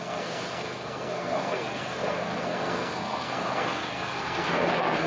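Hawker Hurricane's Rolls-Royce Merlin V12 engine running steadily as the fighter flies in, swelling louder about four and a half seconds in as it comes overhead.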